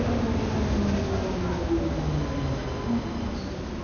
Medellin Metro Walla Calm FormatA
Walla from a Medellin's metro station in a calm day Ambisonics Format A. Recorded with Zoom H3-VR.
Ambience, Waiting-Subway, Subway, Walla, Metro-Calm, Crowd